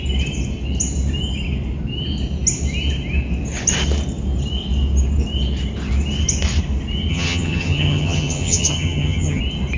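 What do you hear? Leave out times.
Dawn chorus of several songbirds chirping and twittering without a break, over a steady low hum.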